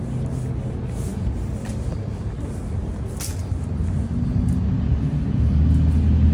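A car's engine and road noise: a steady low rumble that grows louder over the last few seconds.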